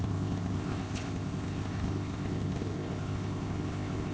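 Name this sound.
lawn mower engine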